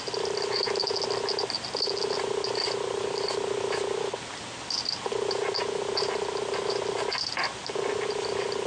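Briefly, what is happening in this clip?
Cat purring steadily, the purr breaking off briefly a few times, with quick rasping licks and tongue clicks over it as it licks a medicated compress patch.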